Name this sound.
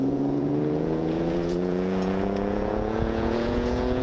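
car exhaust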